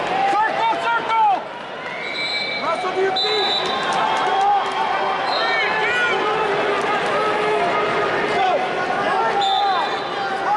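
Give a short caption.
A large arena crowd of many voices shouting and cheering at once around a wrestling match. A few short, steady whistle blasts sound over it at intervals.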